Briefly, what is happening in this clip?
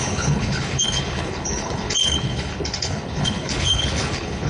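Metal knocks, clanks and short high squeaks from a truck's rear bed and its load being worked, over a steady low mechanical hum.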